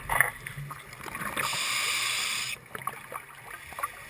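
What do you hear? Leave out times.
Scuba breathing through a regulator, heard underwater through a camera housing.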